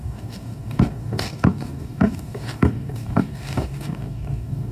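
Basketball dribbled on an asphalt driveway: six hollow bounces a little under two a second, starting about a second in, the last two fainter.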